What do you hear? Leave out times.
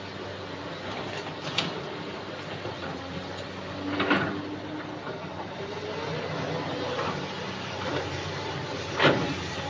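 Kobelco hydraulic excavator working while it digs and loads a dump truck: the diesel engine runs steadily under load while a humming tone from the hydraulics comes and goes and bends in pitch. Several sharp metallic clanks and knocks from the bucket and boom are scattered throughout.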